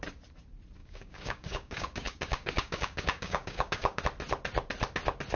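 A tarot deck being shuffled by hand: a fast run of crisp card slaps, about five a second, with a short pause near the start before the shuffling picks up again.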